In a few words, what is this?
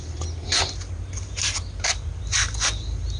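clicks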